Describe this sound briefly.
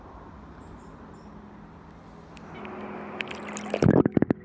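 Water splashing and gurgling as the camera goes under the creek's surface.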